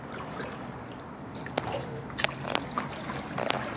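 Pool water sloshing and lapping against a home-built fishing torpedo floating at the pool edge, with a few sharp little splashes and slaps in the second half.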